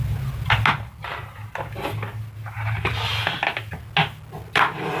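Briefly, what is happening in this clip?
Plastic clicks, knocks and rattles of a table fan's motor housing and plastic stand being handled and fitted together, many sharp knocks scattered through.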